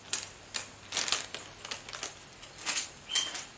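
Clear plastic bag crinkling in irregular crackles as it is pulled off and handled, with some cloth rustling as a garment is shaken out.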